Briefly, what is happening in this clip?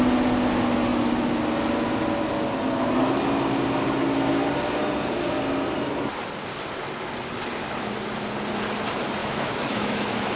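Outboard motors on fast boats running at speed.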